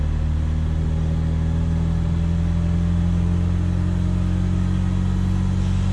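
Supercharged Chevrolet Chevette's OHC four-cylinder engine running steadily at highway cruising speed, heard from inside the cabin. Its drone rises slightly in pitch as the car gains a little speed.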